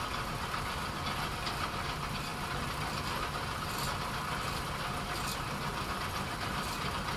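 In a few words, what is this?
pinsetter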